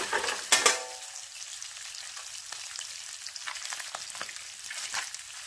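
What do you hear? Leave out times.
Octopus tentacles sizzling in olive oil in a hot blue steel pan. Metal tongs click and scrape against the pan as the pieces are turned.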